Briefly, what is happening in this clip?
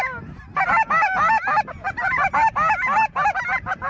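A large flock of snow geese calling overhead.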